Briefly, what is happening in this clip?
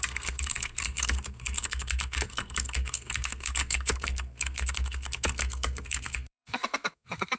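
Computer keyboard typing.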